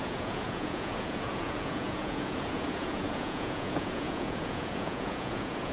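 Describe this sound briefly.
Fast-flowing floodwater rushing and churning, a steady, even noise of turbulent water with no let-up.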